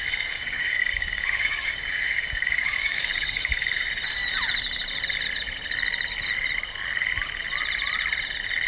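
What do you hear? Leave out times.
Night chorus of frogs and insects: dense, steady pulsing trills.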